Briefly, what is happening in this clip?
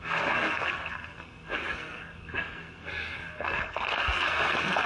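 Water splashing and churning in loud, irregular bursts as people wrestle in chest-deep lake water while hand-grabbing a catfish.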